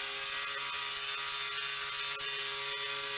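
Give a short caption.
Corded jigsaw cutting a pine board along a curve, its motor running in several long stretches with brief stops, the pitch dipping and climbing back each time it starts again.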